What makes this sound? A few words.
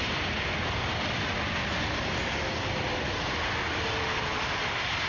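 jet engine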